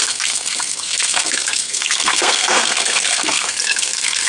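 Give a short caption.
A stream of tap water pouring steadily onto a concrete slab and into a pan as dishes are washed by hand.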